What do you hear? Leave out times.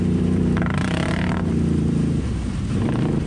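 ATV engines revving hard through deep mud and water, the pitch climbing and falling as the throttle is worked, with muddy water splashing and slapping against the machines.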